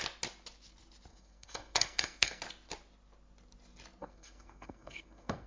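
Tarot cards being handled and drawn from the deck: a few clusters of short clicks and soft slaps of card on card and on the table.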